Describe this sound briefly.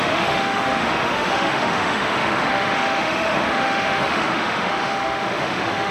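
Boeing 737-800 jet engines idling: a steady roar with a whining tone that comes and goes.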